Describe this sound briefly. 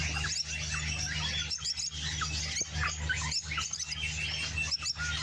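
A flock of rosy-faced lovebirds chattering in a cage: a dense, continuous stream of high-pitched chirps and twitters from many birds at once. A steady low hum runs underneath.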